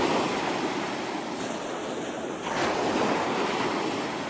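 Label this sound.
ocean waves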